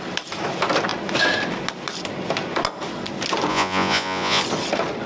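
Kitchen utensils clicking and knocking against dishes and pans in quick, irregular, sharp taps.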